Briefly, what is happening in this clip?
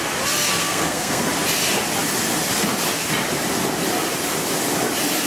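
Steam locomotive coming out of a tunnel and passing close by.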